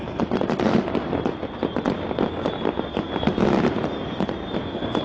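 Fireworks display going off: a rapid, irregular run of sharp cracks and bangs, several a second, over a continuous noisy background.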